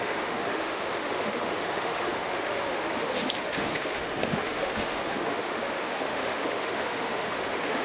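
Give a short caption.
Shallow river rushing and rippling over a bed of pebbles and stones, a steady running-water sound.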